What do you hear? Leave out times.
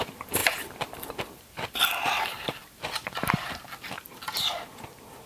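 Close-miked eating of dragon fruit: irregular bites and chewing, with many short, sharp clicks and brief bursts of mouth noise.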